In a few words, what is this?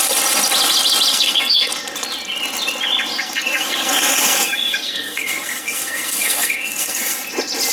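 bird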